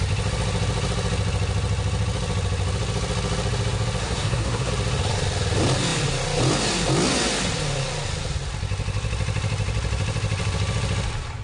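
Kawasaki Z650RS's 649cc liquid-cooled parallel-twin idling through its stock exhaust, with a few quick throttle blips that rise and fall in pitch about five and a half to seven and a half seconds in, then settling back to idle.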